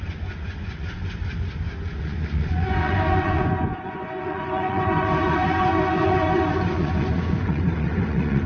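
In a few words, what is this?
diesel train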